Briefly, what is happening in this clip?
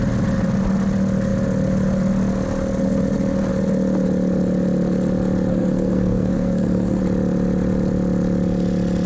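Hirth F-23 two-stroke twin engine of a Quicksilver MX Sport ultralight running at low power while taxiing.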